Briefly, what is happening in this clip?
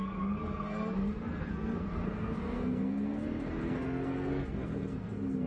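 Drift car heard from inside its cabin on a drift run.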